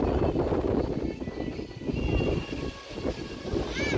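Gusty wind blowing across the microphone, a low noise whose loudness rises and falls unevenly.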